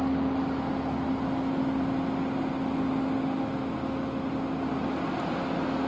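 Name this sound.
paving machinery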